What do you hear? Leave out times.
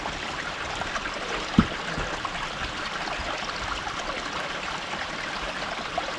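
Steady running water of a small stream.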